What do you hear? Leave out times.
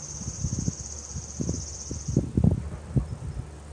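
Wind buffeting the microphone in uneven gusts over a steady low hum.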